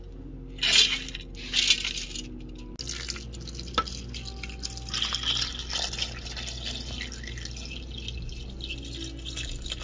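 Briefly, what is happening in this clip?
A few sharp glassy clinks.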